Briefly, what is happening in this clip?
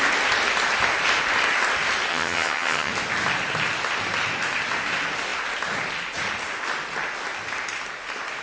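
Audience applauding.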